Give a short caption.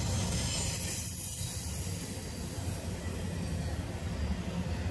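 Double-stack intermodal well cars of a freight train rolling past, a steady rumble and clatter of wheels on the rails.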